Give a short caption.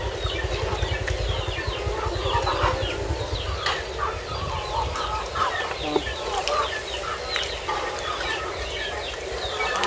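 Chickens clucking and chirping faintly, with many short calls throughout.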